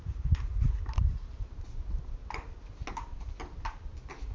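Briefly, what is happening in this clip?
Ping pong rally: the ball clicks sharply off the paddles and the table in an irregular string of taps, over a loud low rumble.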